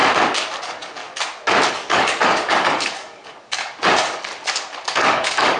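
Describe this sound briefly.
Step team stomping and clapping on a stage floor: a fast, uneven run of sharp stomps and hand claps, with echo.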